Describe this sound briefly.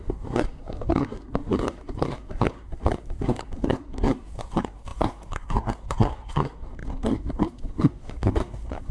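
Close-miked crunching and chewing of hard frozen green pieces.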